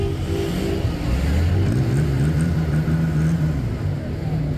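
A vehicle engine revs up about one and a half seconds in, then holds a steady raised pitch. In the first second a held tone sounds and breaks up.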